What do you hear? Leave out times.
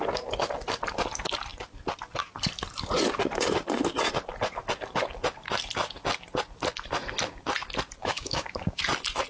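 Close-up eating sounds: wet chewing and mouth clicks while eating saucy wontons and noodles.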